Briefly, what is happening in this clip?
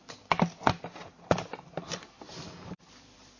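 A handheld video camera being handled and set onto a tripod.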